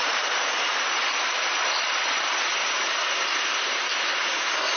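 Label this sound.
stream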